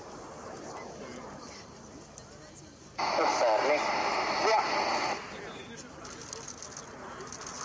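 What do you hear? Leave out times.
Formation of Aermacchi MB-339 jet trainers flying overhead.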